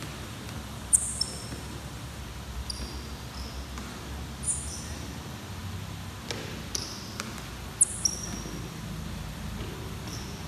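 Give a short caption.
Thuds of a person's hands and feet landing on a rubber gym floor during burpees over a barbell.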